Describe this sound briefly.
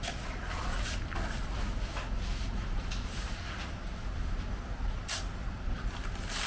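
Metal shovel scraping into sand and tipping it into a bucket, repeated irregular scrapes with a few sharper knocks, over a steady low rumble.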